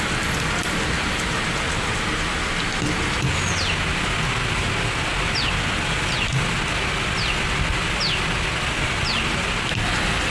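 Short, irregular scraping strokes of a hand tool working the rubber of a truck tyre under repair, each a brief falling squeak, with a few sharp knocks, the loudest near the end, over a steady hiss.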